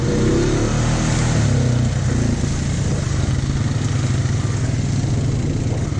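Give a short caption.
Honda Foreman 500 ATV engine running under way, its note rising and falling with the throttle, over a steady rush of trail noise.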